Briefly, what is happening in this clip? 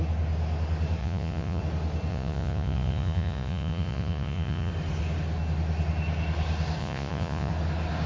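Diesel freight locomotives running with a steady low drone as the train moves slowly, with wheel and rail noise and a few short high-pitched squeals.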